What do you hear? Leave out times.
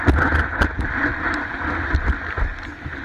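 Breaking whitewater rushing and splashing over a board-mounted action camera as a surfer paddles a surfboard through the surf.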